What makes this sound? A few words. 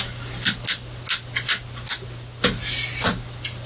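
tripod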